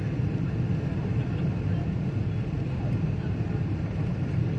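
Airliner cabin noise during the landing approach: a steady low rumble of engines and rushing air, heard from inside the cabin.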